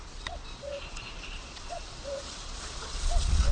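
A bird calling a two-note call, a higher note then a lower steady one, three times about a second and a half apart, with fainter high chirps behind it. A low rumble builds near the end and becomes the loudest sound.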